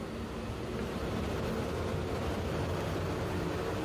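Steady low rumble and hum inside a stationary airport train car standing with its doors open, with a faint steady tone over it.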